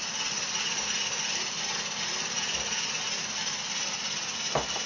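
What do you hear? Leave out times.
Handheld stick (immersion) blender running steadily in a tall cup, whipping milk, brewed coffee and vanilla into a frothy whipped coffee.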